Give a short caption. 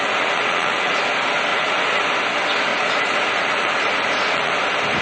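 Steady hum and hiss of a Choshi Electric Railway 2000-series electric train standing at the platform, its onboard equipment running while the train is at rest.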